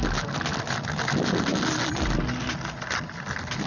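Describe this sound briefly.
Hard 200 mm wheels of a Micro Flex kick scooter rolling over coarse asphalt: steady road noise.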